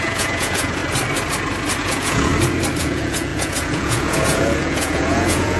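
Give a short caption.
Massey Ferguson 385 tractor's four-cylinder diesel engine running while driving.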